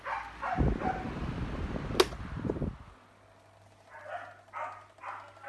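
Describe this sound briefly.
Cornell desk fan running with a steady low motor hum.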